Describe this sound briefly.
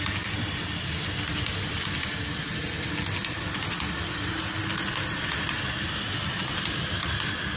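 N-gauge model electric train, a TOMIX E231 series, running along plastic track: a steady faint motor hum with frequent sharp clicks as its wheels pass over the rail joints.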